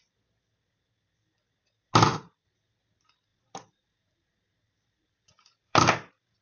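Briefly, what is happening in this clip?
Cutting pliers and small hand tools being handled on a wooden worktable while yellow insulation sleeving is cut to size. A few faint clicks come first.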